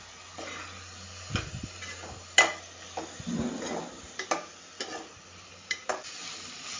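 Spatula stirring raw basmati rice into coriander paste in an aluminium pressure cooker: soft scraping with irregular sharp clicks of the spatula against the pot, over a faint sizzle from the oil.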